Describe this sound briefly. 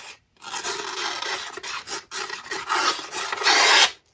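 Sheet of paper being sliced with a slip-joint pocketknife blade in a sharpness test: short rasping slicing strokes.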